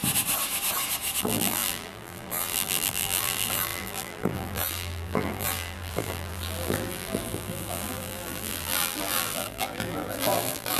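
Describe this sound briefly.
Mason's steel trowel and straightedge bar working fresh cement plaster on a concrete block: repeated rough rubbing and scraping strokes with sharp taps in between.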